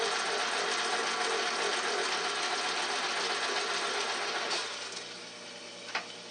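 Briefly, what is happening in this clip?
10-inch Logan metal lathe running under power feed while a high-speed-steel tool bit takes a skim cut on a welded-up PTO gear part: a loud, steady machine sound with a fast, even ripple.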